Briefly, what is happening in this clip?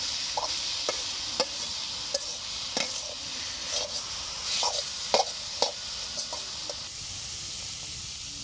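Leafy greens sizzling in a large metal wok while a metal spatula stirs and scrapes them, with frequent short clicks of the spatula on the pan.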